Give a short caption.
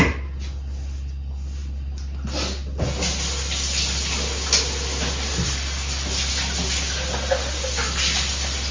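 Kitchen faucet running into the sink while a plastic sippy cup is rinsed.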